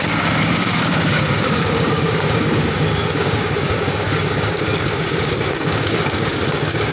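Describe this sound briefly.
Motorcycle with a sidecar attached.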